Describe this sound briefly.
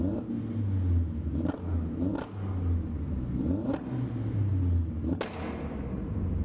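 Turbocharged 1.8-litre four-cylinder of a modified Skoda Octavia vRS Mk1, with a hybrid turbo and aftermarket exhaust, being revved repeatedly while stationary in a concrete underpass.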